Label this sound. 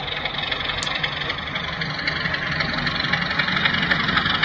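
model locomotive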